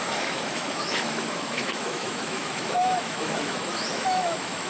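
Two short, faint squeaky animal calls, about three and four seconds in, with a few light clicks over a steady outdoor hiss.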